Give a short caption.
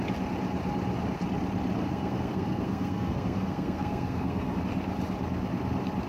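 Car ferry's engine running steadily with a fast low throb as the ferry approaches.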